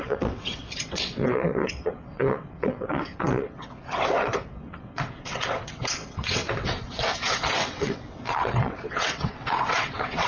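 A sealed hobby box of hockey trading cards being handled, torn open by hand and its packs pulled out: a dense run of sharp, irregular crackles and taps of wrapping and cardboard.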